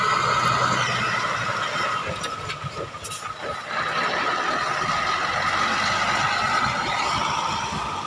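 Heavy diesel dump truck engine running as the loaded truck drives slowly over dirt, with a steady high-pitched whine over the engine noise.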